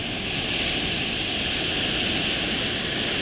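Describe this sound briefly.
Ocean surf churning around the pier's pilings.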